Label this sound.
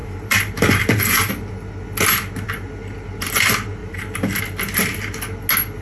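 tool bits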